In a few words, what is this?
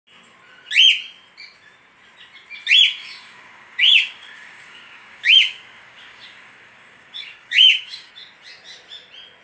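budgerigar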